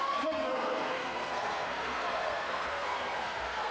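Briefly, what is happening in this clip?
Steady murmur of a large crowd in an indoor arena.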